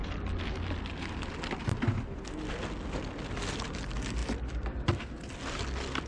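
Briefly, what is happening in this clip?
Thin plastic carrier bag rustling and crinkling close to the microphone, in quick irregular crackles, with a steady low rumble underneath.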